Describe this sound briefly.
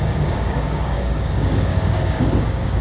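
Onboard running sound of a JR West 207 series 2000-subseries motor car with a Mitsubishi IGBT VVVF inverter: a steady low rumble of wheels and traction motors heard from inside the car.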